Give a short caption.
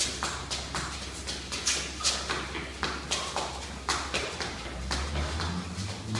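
Shadowboxing.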